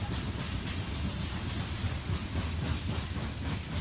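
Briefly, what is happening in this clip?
Cars of a loaded coal train rolling past at close range.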